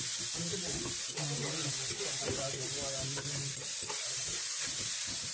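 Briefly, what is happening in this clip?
Sliced onions and green chillies frying with a steady sizzle in a metal pan, a metal spoon stirring and scraping against the pan.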